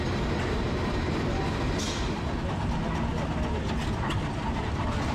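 Old stationary engines running, a steady mechanical noise, with two sharp clicks about three and a half seconds in.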